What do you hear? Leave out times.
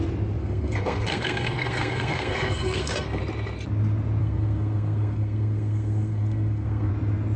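Drill press motor running with a steady low hum while a twist drill bores holes through steel plate. The cutting comes in a few louder spells of high-pitched grinding, with sharp clicks and clatter in between.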